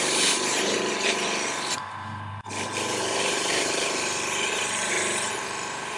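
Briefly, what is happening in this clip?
Steel knife blade (Ontario RAT 1) pressed against a spinning buffing wheel charged with polishing paste: a steady rubbing hiss as light scratches are polished out.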